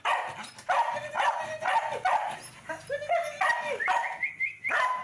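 Dog barking repeatedly, about two barks a second, with a quick run of high yips a little before the end. It is barking at a cat lying in its path that it is afraid to get past.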